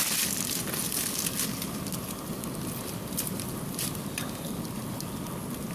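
Steady hiss of a tortilla heating in a small frying pan on a gas-canister camp stove. A metal spoon clicks lightly against the pan a few times, about three to four and a half seconds in, as fried porcini slices are spooned on.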